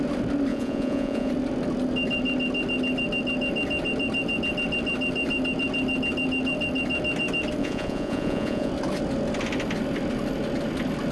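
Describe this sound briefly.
1960 Bern Standard streetcar running along the rails.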